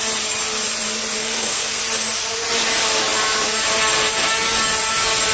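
Electric angle grinder fitted with a sanding disc, running steadily while sanding a carved teak cabinet door: a constant motor whine over the hiss of the abrasive on the wood, growing slightly louder about halfway through.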